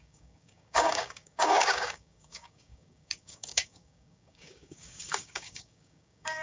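Soft rustling and scraping handling noises, with a few light clicks, as the winch line's hook is clipped onto an RC truck's bumper. Near the end a small electric RC winch motor (INJORA metal winch) starts up with a steady whine.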